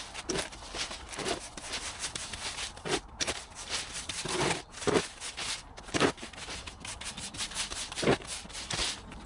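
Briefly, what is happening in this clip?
Push brooms sweeping leaves and grit along a tarmac footpath.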